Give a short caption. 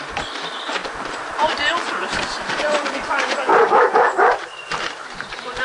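A dog barking now and then.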